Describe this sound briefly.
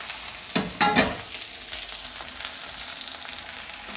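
Chopped onions with ginger-garlic paste, chilli, mint and curry leaves sizzling in hot oil in a kadai, a steady hiss. A metal slotted spoon stirs them, scraping and clicking against the pan a few times.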